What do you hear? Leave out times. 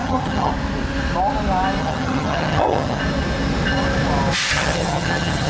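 VIA Rail GE P42DC diesel locomotive rolling into the station at the head of a passenger train, its engine rumbling steadily.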